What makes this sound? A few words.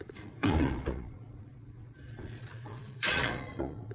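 knock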